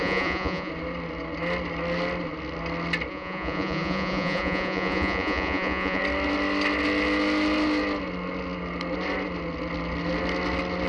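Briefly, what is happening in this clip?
Speedway race car's engine heard loud from inside the roll-caged cabin, running hard under load.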